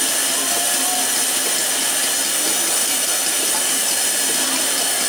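A standing LNER A3 Pacific steam locomotive, Flying Scotsman, gives off a steady hiss of escaping steam.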